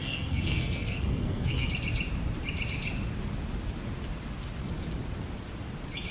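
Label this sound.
bird and rain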